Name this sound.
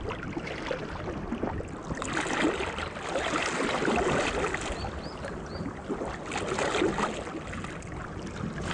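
waves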